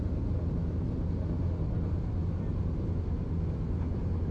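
Small sightseeing boat's engine running at steady speed, a constant low drone, with the rush of its churning wake.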